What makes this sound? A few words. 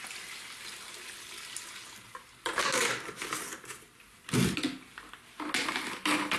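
pouring liquid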